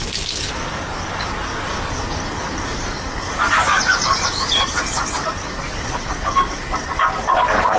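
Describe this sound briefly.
Domestic chickens clucking on and off.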